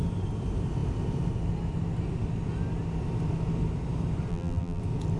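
Airliner cabin noise on the landing approach: a steady low rumble of the engines and airflow, heard from inside the cabin.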